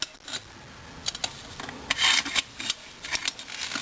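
Metal prying tool scraping and clicking against the center support snap ring inside a 4L80E automatic transmission case, working the stubborn ring out of its groove. Light scattered clicks, with a louder scrape about halfway through.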